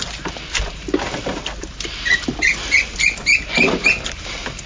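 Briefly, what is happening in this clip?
Irregular knocks and clatter of handling work.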